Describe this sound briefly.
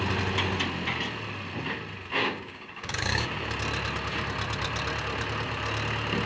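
Mahindra tractor's diesel engine idling steadily.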